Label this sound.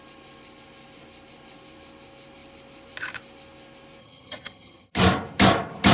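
hammer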